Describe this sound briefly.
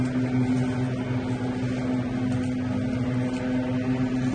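Small petrol engine of a leaf blower running steadily at high speed, a constant droning whine.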